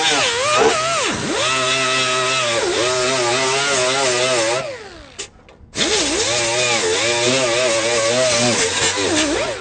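Die grinder with a small abrasive disc grinding on a 1958 Chevy Delray's steel floor pan, its pitch wavering as it is pressed into the metal. It stops about five seconds in, starts again a second later, and winds down near the end.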